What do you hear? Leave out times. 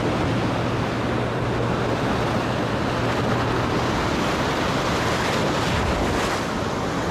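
Ocean surf breaking and washing up the shore close by, with wind on the microphone.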